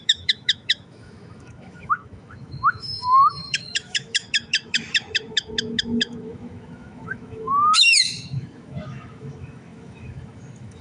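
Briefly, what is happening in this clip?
Indian ringneck parakeets calling.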